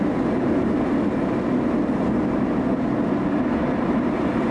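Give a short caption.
Lisbon Metro train running steadily between stations, heard from inside the car: a continuous rumble of wheels on rail and running gear.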